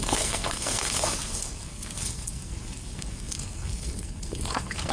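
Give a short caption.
Hands digging and groping in a waterlogged eel burrow, with irregular wet squelches and splashes of mud and water.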